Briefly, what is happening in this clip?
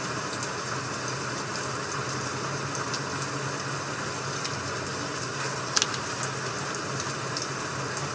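Rain and wood-fire crackling ambience.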